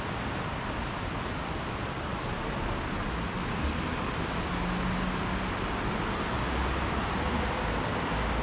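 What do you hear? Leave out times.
Street ambience along a town road.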